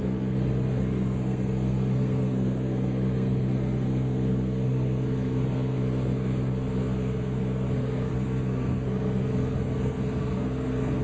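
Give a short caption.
Turbocharged Continental TSIO-550 six-cylinder engine and propeller of a Cessna 400 Corvallis running steadily at high power on the takeoff run, heard inside the cabin.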